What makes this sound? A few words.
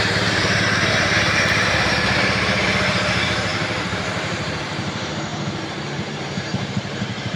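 truck engine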